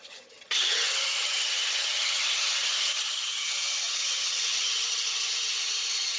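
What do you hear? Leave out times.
A few handling knocks and clicks.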